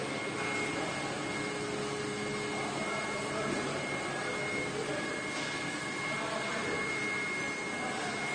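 Steady mechanical hum with a thin high whine running through it, like workshop machinery or ventilation running.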